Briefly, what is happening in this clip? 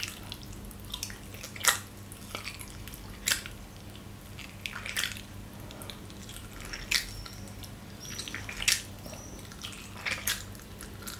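Open-mouth chewing of gyoza dumplings.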